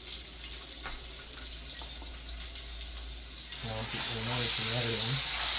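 Pieces of lionfish lowered into hot oil in a frying pan, setting off loud, steady sizzling about three and a half seconds in.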